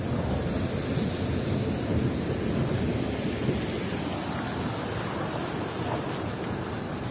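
Steady rumble and rattle inside an old jeep's cabin as it drives over a rough, rocky unpaved track, a continuous low noise without a break.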